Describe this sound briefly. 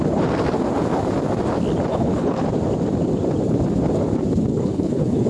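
Wind blowing across the microphone: a loud, steady rumble with no break.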